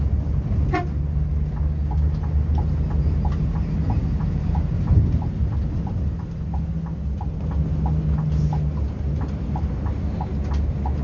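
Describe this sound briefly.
Scania K360iB coach on the move: a steady low drone from its five-cylinder diesel and the road, with the pitch shifting up and down several times as engine speed changes.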